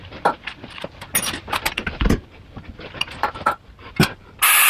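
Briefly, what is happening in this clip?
Small clicks and knocks of a wrench and hose being worked at a rear brake caliper's bleeder valve.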